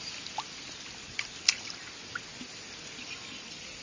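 Hands moving in shallow muddy water: faint drips and small splashes, with a few light clicks.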